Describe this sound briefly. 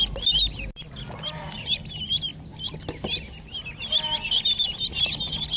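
A flock of ducklings peeping constantly, a dense high-pitched chirping.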